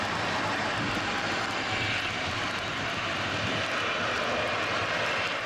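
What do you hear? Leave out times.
Boeing 777-300 jet engines running loudly and steadily, a broad rumble with a faint high fan whine over it.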